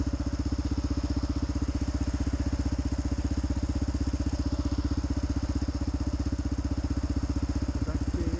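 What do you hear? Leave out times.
Motorcycle heard from the rider's helmet camera, with wind rushing over the microphone at speed.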